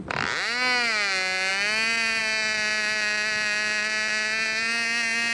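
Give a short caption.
Model airplane engine being started: several sharp clicks as the propeller is flipped.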